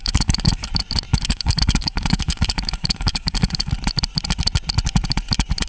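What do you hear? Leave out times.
Mountain bike and its mounted camera rattling and clattering without a break as it rolls fast over a rough gravel and stone track, with tyre and wind noise underneath.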